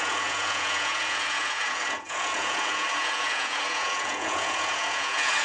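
A 6 mm carbide cutter in a hollowing arm cuts inside a spinning wooden hollow form on a lathe, a steady loud scraping hiss as shavings come off. It eases off briefly about two seconds in.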